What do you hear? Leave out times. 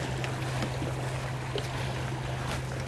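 Steady low drone of a distant engine, with scattered faint ticks of small waves lapping on concrete breakwater blocks.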